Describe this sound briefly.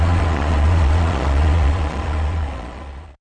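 A ferry's engine drones steadily.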